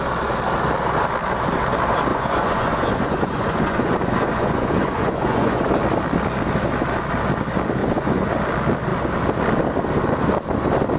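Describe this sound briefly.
Light aircraft's propeller engine, geared through a mechanical reduction gearbox, running steadily as heard inside the cockpit, with wind and rolling noise on the runway.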